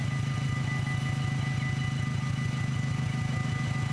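Car engine idling with a steady low pulsing rumble. Level-crossing warning bells ring continuously above it as thin, steady high tones.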